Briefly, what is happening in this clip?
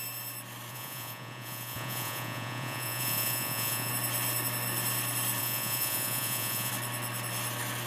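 Metal lathe running, its tool cutting a back cut (a 30-degree chamfer) on the back of a VW intake valve head spun in a collet chuck. A steady motor hum underlies it, and a thin high-pitched ringing comes and goes several times, with two brief drops in loudness.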